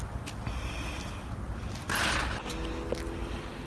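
A basketball bounces once on a concrete driveway about two seconds in, a single sharp slap that dies away quickly. The rest is quiet outdoor background.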